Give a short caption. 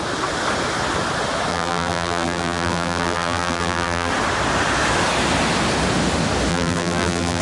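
Ocean surf breaking and washing up on a sandy beach.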